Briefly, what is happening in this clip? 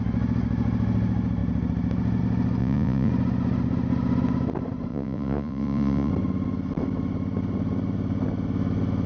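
Motorcycle engine running steadily as the bike is ridden, heard from on the bike.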